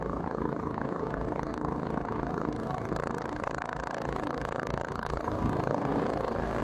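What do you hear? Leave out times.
Triumph Thunderbird's parallel-twin engine running at road speed, heard from the bike with wind rushing past.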